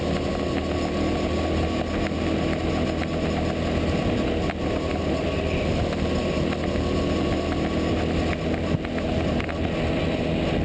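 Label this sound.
go-kart engine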